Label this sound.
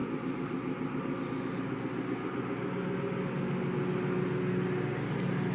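car engine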